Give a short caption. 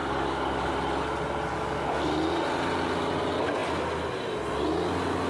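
A heavy truck engine running steadily, starting abruptly.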